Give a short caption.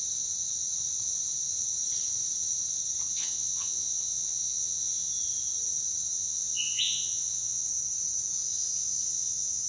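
Steady, shrill chorus of rainforest insects.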